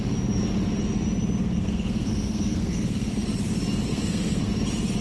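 An engine running steadily at an even speed, a loud low hum with a fast, even pulse.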